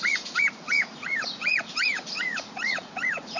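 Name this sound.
puppy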